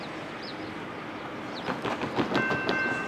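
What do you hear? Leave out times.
An approaching GE ES40DC diesel locomotive, its rumble slowly growing louder, sounds its air horn in two long blasts.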